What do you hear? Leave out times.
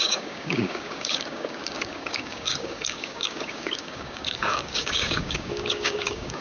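Close-up eating sounds of a person eating a zongzi (sticky-rice dumpling) in brown-sugar syrup.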